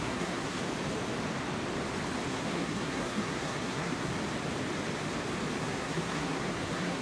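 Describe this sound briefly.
Steady, loud rushing of water with an even hiss and no changes.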